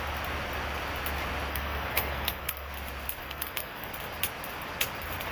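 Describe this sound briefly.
Wood campfire crackling.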